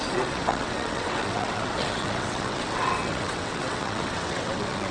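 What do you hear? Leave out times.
Indistinct low murmur of voices over a steady room noise, with a few faint knocks and clicks.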